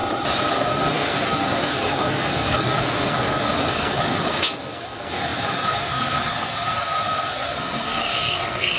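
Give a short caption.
Metal lathe running steadily with a 2 HP single-phase motor's rotor spinning in its chuck, the shaft being worked to repair a loose bearing seat.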